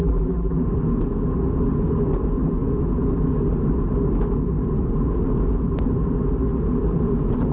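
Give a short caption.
Steady wind rumble on the microphone with road noise from riding at race speed on a bicycle, unbroken throughout.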